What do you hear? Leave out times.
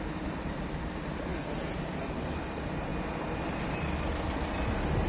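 Roadside street ambience: continuous traffic noise with several people talking indistinctly nearby.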